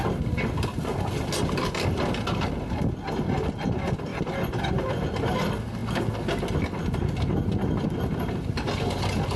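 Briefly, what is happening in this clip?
Kubota U-40-3 mini excavator's diesel engine running steadily under hydraulic load as the machine slews round and works its boom and arm, with scattered clanks and knocks from the machine.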